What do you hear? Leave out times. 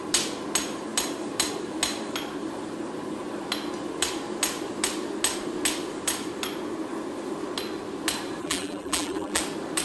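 Hand hammer forging a red-hot Japanese knife blade on an anvil.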